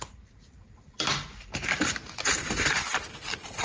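A sharp click about a second in, then irregular rustling and crinkling as paper banknotes and a clear plastic binder pocket are handled.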